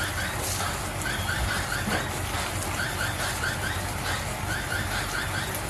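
Pork steaks simmering in sauce in a frying pan, a steady bubbling hiss over a low hum. Runs of four or five quick high chirps recur about every second and a half throughout.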